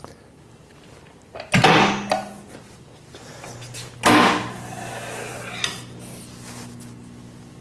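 Electromagnetic sheet metal brake clamping down on a sheet. Two sharp metal clunks about two seconds apart, the first the louder, as the clamp bar comes down. From the second clunk on, the electromagnet holds with a steady low hum.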